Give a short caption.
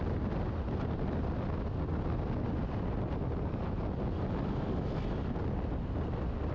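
Wind buffeting the microphone on a moving Wmoto Gemma 125 scooter: a loud, steady rush with a heavy low end.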